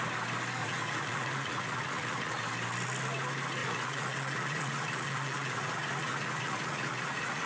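Minneapolis-Moline G1000 tractor engine running steadily under load on a pull. Its pitch rises slightly about three seconds in, and the engine note drops away near the end.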